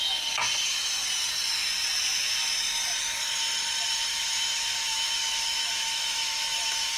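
Olympus IZM300 compact film camera's built-in motor rewinding the film into its cassette: a steady whine with several high tones, and one sharp click about half a second in. The frame counter is counting down to 1, so the rewind is nearly done.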